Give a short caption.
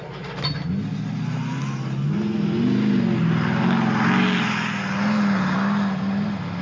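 Duramax 6.6 L V8 turbodiesel of a Chevrolet Kodiak 4500 4x4 truck revving up and down again and again as the truck is driven hard through snow.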